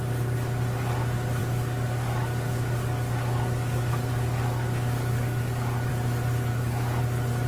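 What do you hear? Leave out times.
Stacked laundry-centre clothes dryer running with its door open, its drum tumbling a sheet. A steady hum.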